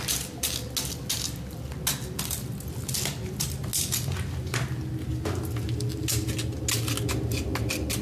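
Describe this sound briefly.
Irregular sharp taps and crunching clicks: a stick knocking against brick walls and footsteps crunching over rubble on a concrete floor and stairs. A low steady hum runs underneath.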